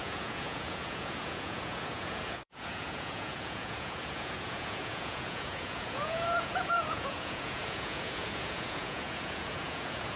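Large waterfall pouring onto rocks: a steady, even rush of falling water. The sound breaks off for an instant twice, and a short pitched cry rises over the rush a little past the middle.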